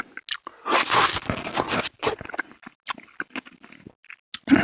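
A person biting into and chewing a piece of grilled gluten-free groats sausage (pork with rice groats) close to the microphone. The loudest chewing comes about a second in, then thins out into scattered small clicks, with one more short burst near the end.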